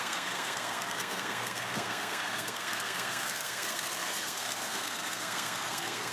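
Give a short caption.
O-gauge toy steam locomotive running on three-rail track.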